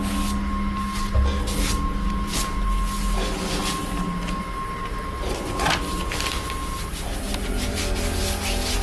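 Repeated rubbing strokes of hand-wiping ink across an inked etching plate, with one sharp tap about five and a half seconds in.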